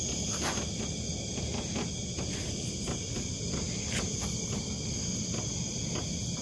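Crickets chirping in a steady night chorus, a constant high trill over a low background rumble, with a few faint clicks.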